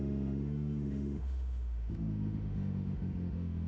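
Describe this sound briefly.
Side-by-side UTV engine running as the machine drives.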